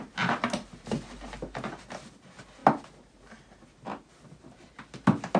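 Inflated latex balloons being handled as their necks are knotted together: irregular rubbery rubbing and rustling, with a sharp click about two and a half seconds in and two more near the end.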